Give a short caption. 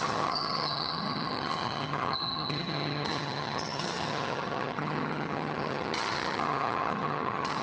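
Four-wall handball being played.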